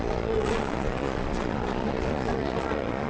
Perugia, Italia - the entrance of the minimetrò
people while enter inside the minimetrò, ticket-printing machines and sound from the minimetrò, traffic, people speaking
[XY: smk-h8k -> fr2le]